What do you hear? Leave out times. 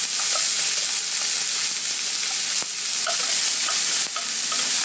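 A few light clicks.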